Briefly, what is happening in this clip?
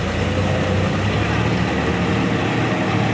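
Sonalika DI 50 RX tractor's diesel engine running steadily with a low hum as the tractor works through a flooded, muddy field.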